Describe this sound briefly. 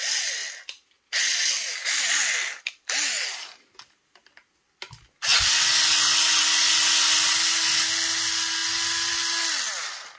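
Small electric screwdriver driving screws out of a paintball marker's regulator. It starts with three short bursts.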